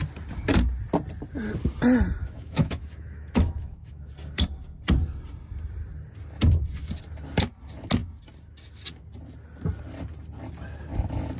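Sharp, uneven knocks and taps on wood, more than a dozen in all, as a wooden piece is worked into a cut hole in a boat's timber deck.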